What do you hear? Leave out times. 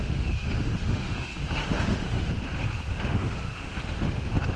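Mountain bike ridden fast down a dirt trail, heard through an action camera's microphone: steady wind buffeting and low tyre rumble.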